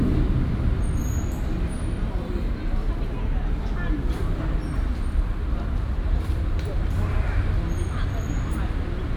in the Park, Traffic sound, sound of birds
10 April, ~16:00